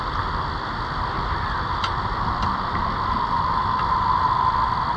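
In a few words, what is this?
ambient noise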